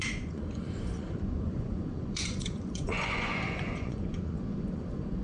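A few faint, sharp clicks of a die-cast metal bottle opener catching and slipping on a beer bottle cap, with a brief hiss about three seconds in; the opener is bending the cap instead of prying it off.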